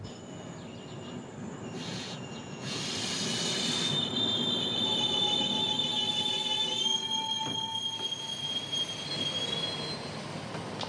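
Red Uerdingen railbus running into the station and braking to a stop, its brakes and wheels giving a high-pitched squeal in several steady tones over the rumble of the train. The squeal is loudest in the middle and fades out near the end.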